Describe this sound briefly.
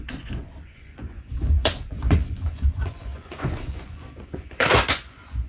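Hands pressing and tapping on a plastic roof-vent frame: scattered light clicks and knocks.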